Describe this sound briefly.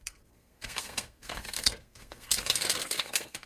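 Hard plastic card holders being handled and set on their stands.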